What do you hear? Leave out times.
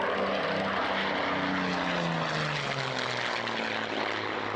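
Twin-engined propeller aircraft flying past low with its engines running hard.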